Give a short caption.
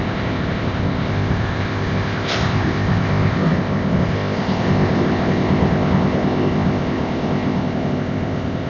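Steady low background rumble of vehicle engines.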